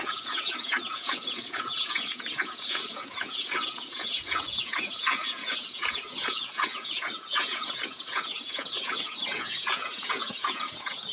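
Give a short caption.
A cow being milked by hand: streams of milk squirting into a steel bucket, stroke after stroke in a steady rhythm.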